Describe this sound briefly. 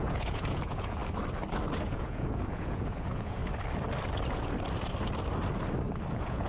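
Polygon Siskiu T8 mountain bike riding down a rocky trail: wind buffets the microphone and the tyres and bike rattle over rock.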